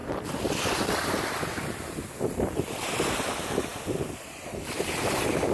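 Wind noise on the microphone over small waves breaking and washing up a sandy beach.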